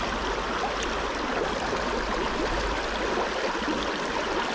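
Shallow river running fast over a stony bed: a steady rush of flowing water.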